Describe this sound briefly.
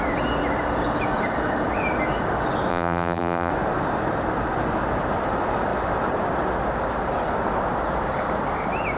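Irish Rail 8100/8300-class DART electric multiple unit pulling away.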